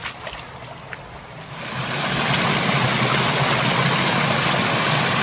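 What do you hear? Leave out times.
Shallow stream water running over a stone ledge.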